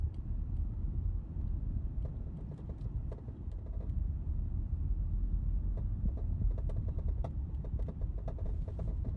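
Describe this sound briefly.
Road and engine noise heard inside a car driving slowly: a steady low rumble with scattered small clicks and taps.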